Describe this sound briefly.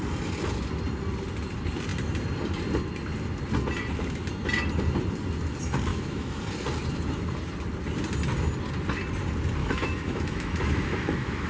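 Loaded mineral hopper wagons of a freight train rolling past close by: a continuous rumble of steel wheels on rail, with a rapid clicking and clatter from the wheels and couplings.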